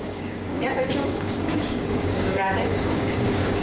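Steady rumbling room noise with a few brief, indistinct words from a voice away from the microphone, about a second in and again past the middle.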